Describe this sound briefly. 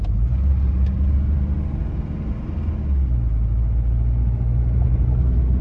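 Mercedes W123 240D's four-cylinder diesel engine running under way, heard from inside the cabin as a steady low rumble with road noise.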